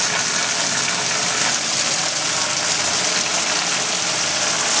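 Flood coolant system of a CNC mill running at full flow: three coolant nozzles spraying liquid onto the table and enclosure walls. It makes a steady rushing splash as the coolant drains back toward the tray.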